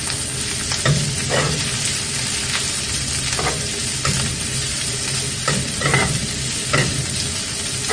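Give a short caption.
Kimchi with prawns and pork sizzling in oil in a nonstick frying pan over a gas flame, a steady hiss, while a spatula stirs it, scraping and knocking irregularly against the pan.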